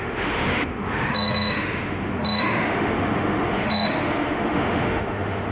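Tower air cooler fan running with a steady rush of air, while its control panel beeps four times: two quick beeps about one and a half seconds in, then single beeps near two and a half and four seconds, each beep acknowledging a button press or setting change.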